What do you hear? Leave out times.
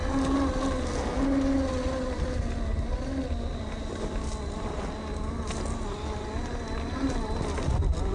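Electric motor and drivetrain of an RC scale rock crawler whining as it creeps over rocks, the pitch wavering up and down with the throttle.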